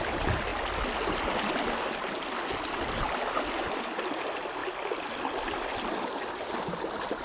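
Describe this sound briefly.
A brook's water flowing steadily.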